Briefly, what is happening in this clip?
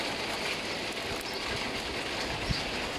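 Rock tumbler running: stones rattling and sliding over one another inside the rotating barrel in a steady clatter.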